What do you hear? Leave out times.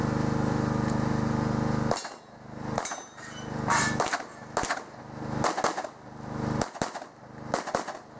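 Rapid pistol fire during an IPSC stage run.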